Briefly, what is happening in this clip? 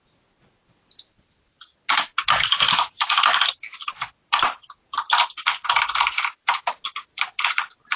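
Typing on a computer keyboard, picked up by a video-call microphone.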